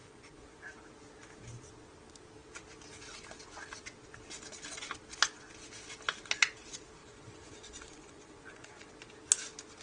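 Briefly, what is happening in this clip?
Paper being folded and creased by hand: scattered crisp crackles and rustles.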